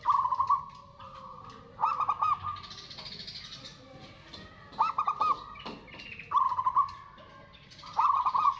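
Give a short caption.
Zebra dove (perkutut) singing.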